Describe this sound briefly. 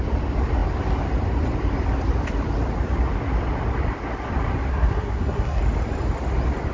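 Steady rumble of distant road traffic from an elevated roadway, mixed with low wind buffeting on the microphone.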